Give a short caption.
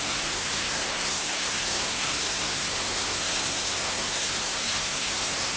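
Loud, steady static hiss, an even white noise with nothing else audible.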